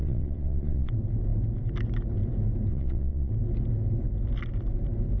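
Steady low rumble of a car driving on the open road, heard from inside the cabin, with a few faint clicks.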